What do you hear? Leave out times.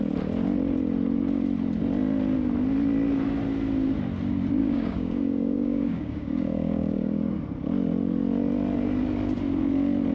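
Dirt bike engine running under load, its pitch rising and falling over and over as the throttle is opened and closed.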